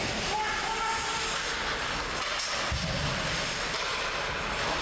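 Ice hockey rink noise: a steady hiss of skates on the ice and arena sound during play, with brief faint shouts about a second in.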